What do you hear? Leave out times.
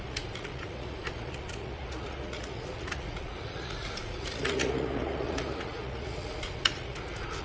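Scattered small clicks and taps of plastic laptop parts and flex-cable connectors being handled and seated during reassembly of an HP G6 laptop.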